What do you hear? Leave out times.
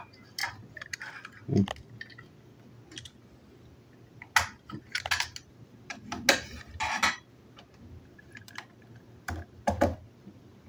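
Small plastic parts of a toy train engine clicking and tapping as they are handled and taken apart, with a screwdriver working on the chassis. Scattered sharp clicks.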